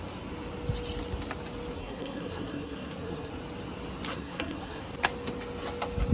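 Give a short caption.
Hands handling wiring inside a car door's metal frame: scattered light clicks and rustling as taped wire connections are worked and tucked into the door cavity.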